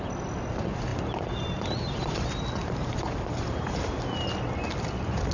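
Hard-soled footsteps on pavement, a short click about twice a second, with faint bird chirps.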